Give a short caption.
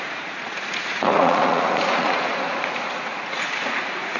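Ice hockey skates scraping and carving on rink ice.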